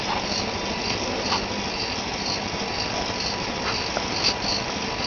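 Hobby servos of a pan-and-tilt set stepping round a circle, each small move giving a short high-pitched buzz, about three a second, over a faint steady tone, with a few light clicks.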